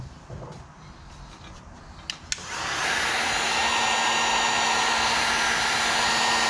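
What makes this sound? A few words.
heat gun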